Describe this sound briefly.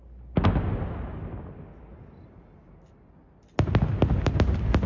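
Aerial firework shells bursting overhead.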